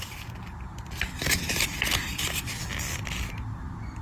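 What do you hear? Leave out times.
Hands handling the paper label of a yarn skein.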